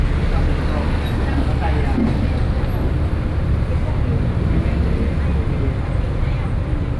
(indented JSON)
{
  "title": "Zhongzheng Rd., 羅東鎮成功里 - Corner",
  "date": "2014-07-27 10:18:00",
  "description": "In the Corner, Traffic Sound, At the roadside, Close to the traditional market\nSony PCM D50+ Soundman OKM II",
  "latitude": "24.67",
  "longitude": "121.77",
  "altitude": "14",
  "timezone": "Asia/Taipei"
}